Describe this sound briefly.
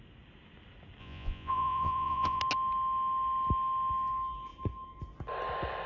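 NOAA Weather Radio severe-warning alert from a weather radio's speaker.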